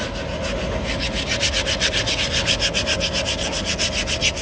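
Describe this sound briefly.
Sandpaper rubbed by hand over a carved wooden chair frame in quick, steady back-and-forth strokes.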